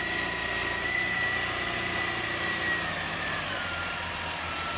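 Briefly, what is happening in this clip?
McCormick tractor's diesel engine running steadily under load while carrying a round bale on its front loader, with a higher whine over it that rises and falls in pitch.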